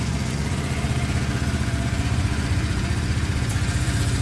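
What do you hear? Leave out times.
Honda Beat scooter's small single-cylinder engine idling steadily.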